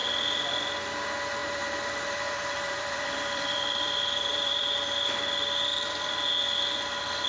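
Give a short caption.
Manual metal lathe turning the outside diameter of a workpiece under a deep cut.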